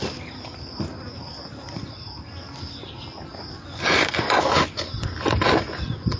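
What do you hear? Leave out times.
Tortoises biting and chewing shredded butternut and pumpkin.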